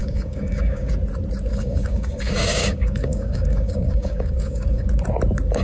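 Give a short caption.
Guinea pig chewing its food: many quick, small crunches.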